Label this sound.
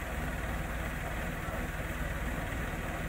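truck engine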